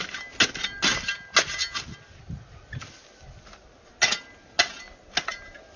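A metal hoe blade striking dry, hard soil, each chop clanging with a short metallic ring. About five strikes come in quick succession, then a pause of about two seconds, then three more. The hoe is working up the earth into a small basin around a newly planted maguey so rainwater will pool there.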